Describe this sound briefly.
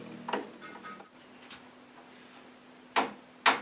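Hand work on a wooden chicken-cage frame.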